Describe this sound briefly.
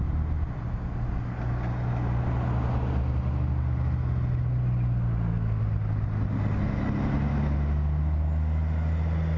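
Road traffic passing close by: car, van and truck engines running and changing pitch, over a steady rush of tyre and road noise.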